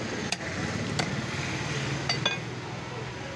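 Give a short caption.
Heavy curved cleaver chopping a lamb's head on a wooden block: several sharp, separate chops.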